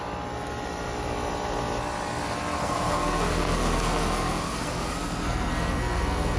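Outdoor air conditioner condenser units running in cooling mode, giving a steady mechanical drone of the condenser fans and compressors. It gets louder about three and a half seconds in, when a running condenser fan is close.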